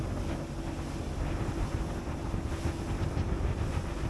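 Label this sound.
boat engine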